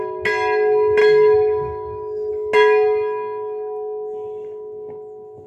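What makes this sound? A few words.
church bell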